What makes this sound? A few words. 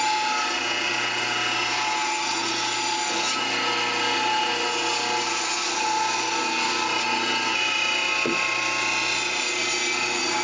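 meat saw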